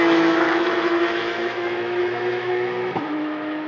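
Race car engine running steadily at high revs, its pitch dipping slightly at first and then holding, with one short sharp click about three seconds in.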